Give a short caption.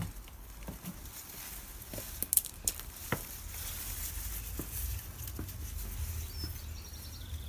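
Scattered light crackles and rustling of long plant leaves brushing and shifting over the backs of two English Bull Terriers as they stand trancing under the bush, over a low steady rumble.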